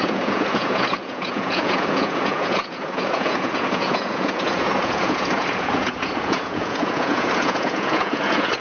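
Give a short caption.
Screechin' Eagle wooden roller coaster train running along its wooden track.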